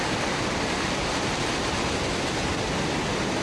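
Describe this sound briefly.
Steady rush of ocean surf breaking on a sandy beach, an even, unbroken noise.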